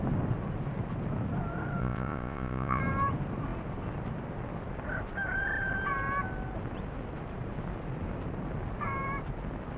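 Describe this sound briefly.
Animal calls.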